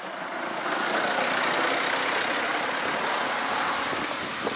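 A road vehicle passing close by on the street: its tyre and engine noise swells about a second in and fades away over the next few seconds. A small click near the end.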